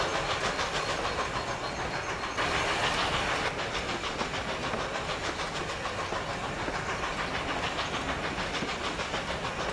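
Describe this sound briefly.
Strasburg Rail Road No. 90, a 2-10-0 steam locomotive, running with its train.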